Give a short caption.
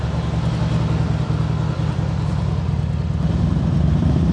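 Harley-Davidson Heritage Softail's V-twin engine running.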